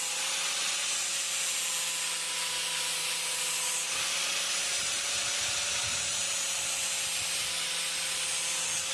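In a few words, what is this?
angle grinder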